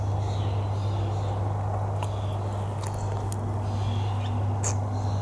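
Outdoor ambience: a steady low hum under faint bird chirps, with several sharp clicks and knocks, the loudest about four and a half seconds in, as the camera is handled.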